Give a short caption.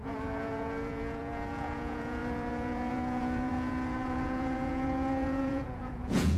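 Honda Civic Type R EP3's K20 four-cylinder engine pulling hard through the gears.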